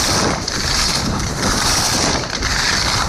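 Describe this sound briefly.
Wind rushing over the microphone of a skier's GoPro Hero 5 at about 40–55 km/h, mixed with skis scraping and carving on the snow.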